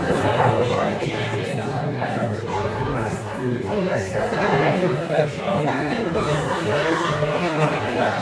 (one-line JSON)
{"title": "neoscenes: barbecue at Don and Anas place", "date": "2010-12-04 21:15:00", "latitude": "-39.92", "longitude": "175.06", "altitude": "41", "timezone": "Pacific/Auckland"}